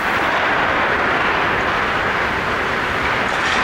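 Hockey skate blades carving and scraping across rink ice as several players skate hard, a steady hiss with a faint tick or two near the end.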